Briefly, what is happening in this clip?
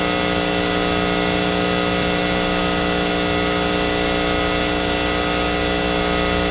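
Steady electrical hum made of several constant tones over hiss, from the playback of a VHS tape's blank stretch after the Paramount logo.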